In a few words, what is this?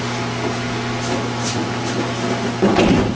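body fall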